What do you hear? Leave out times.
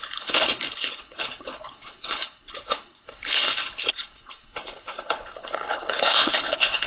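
Plastic shrink wrap being torn off a cardboard trading-card blaster box and the box opened by hand.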